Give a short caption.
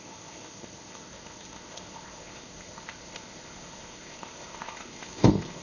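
Light clicks and knocks of a bluegill being handled and unhooked aboard a plastic kayak, over a low steady hiss.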